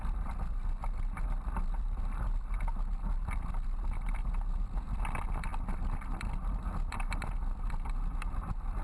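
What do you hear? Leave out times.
Steady rumble and wind noise of a bicycle rolling along a dirt trail, heard through a handlebar-mounted GoPro in its housing, with a few sharp knocks over the top.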